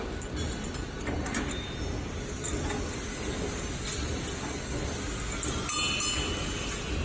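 Steel roller chain clinking and rattling as it is handled and fed onto a sprocket, over a steady workshop background noise; the loudest clink, about five and a half seconds in, rings briefly.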